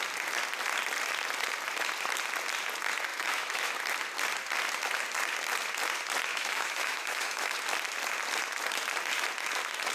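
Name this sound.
audience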